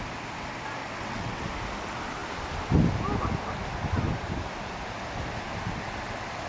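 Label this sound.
wind noise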